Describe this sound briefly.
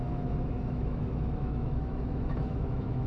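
Deutz-Fahr 6185 TTV tractor's six-cylinder diesel engine running steadily, heard from inside the cab, with frequent short clicks and rattles over the drone.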